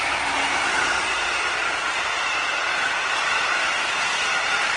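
V/Line N-class diesel locomotive and its passenger carriages passing close by: a loud, steady rolling of wheels on the rails with a faint high ringing tone.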